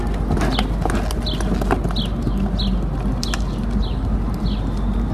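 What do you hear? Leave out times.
Blue roan horse loping on soft arena dirt under saddle.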